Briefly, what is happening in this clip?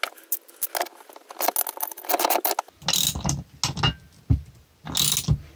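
Small metal parts and tools clicking, rattling and scraping at irregular intervals.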